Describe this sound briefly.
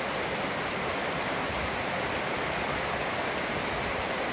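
Heavy rain pouring onto a sheet-metal roof and streaming off its edge: a steady, dense hiss.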